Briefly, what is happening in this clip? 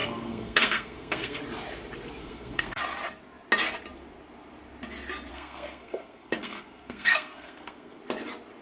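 A spoon stirring and scraping in a cooking pot of chicken roast gravy, clinking against the pot's sides at irregular intervals.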